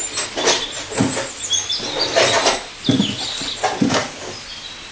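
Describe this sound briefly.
Small birds chirping over and over in the background.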